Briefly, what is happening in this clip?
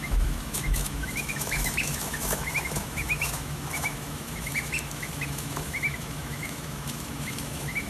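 Newly hatched ducklings peeping faintly.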